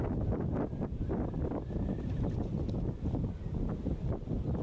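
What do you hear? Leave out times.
Steady wind rumbling on the microphone.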